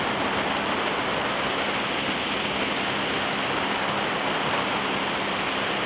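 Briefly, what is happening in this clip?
Steady loud rush of water spray and wind from a barefoot water skier planing at speed behind a towboat, with the boat's engine droning as a steady low hum underneath.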